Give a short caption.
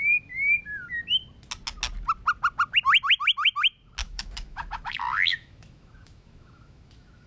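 White-rumped shama (chòe lửa) singing in loud bursts of varied whistled phrases. The phrases run between short pauses and include rapid runs of repeated notes, with sharp clicks between them.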